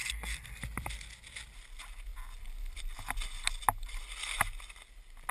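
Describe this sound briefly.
Strong wind buffeting the camera's microphone, a gusting low rumble with scattered sharp clicks and crackles.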